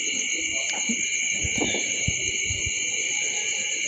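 Steady high-pitched chirring in several even tones, typical of insects in the background, with a few faint low knocks.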